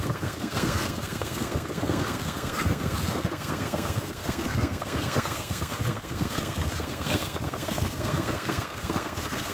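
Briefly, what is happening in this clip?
Wind buffeting the microphone on the open deck of a moving boat, over the wash of water along the hull and the boat's running noise.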